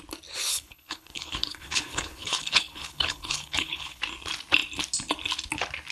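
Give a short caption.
Close-up crunching and chewing of crispy Kyochon Red Combo spicy fried chicken dipped in cheese sauce, the crisp skin crackling with each bite.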